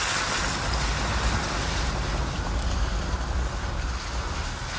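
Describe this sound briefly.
Off-road 4x4 running over rough ground, its engine steady under wind buffeting the microphone.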